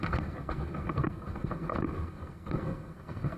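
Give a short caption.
Bic 135-litre windsurf board planing over choppy water, its hull slapping the chop in irregular sharp knocks over a steady rush of water and wind.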